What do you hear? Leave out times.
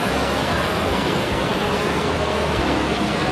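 Steady rushing of a fast-flowing mountain headwater stream, an even, unbroken noise of water.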